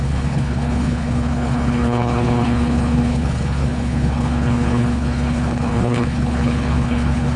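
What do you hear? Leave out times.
High-voltage electric arc buzzing steadily as it burns into a pumpkin stem, a loud hum of steady pitch.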